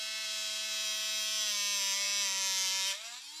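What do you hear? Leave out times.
Corded oscillating saw cutting through a deer's skull bone to remove the antlers.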